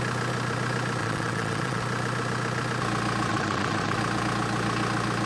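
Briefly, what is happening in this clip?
Chevrolet Colorado ZR2's 2.8-litre Duramax four-cylinder turbodiesel idling steadily.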